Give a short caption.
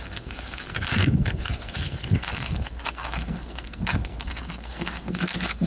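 A 6x6x6 Rubik's cube being turned by hand: irregular sharp plastic clicks and rattles of the layers rotating, as the last corners are worked into place.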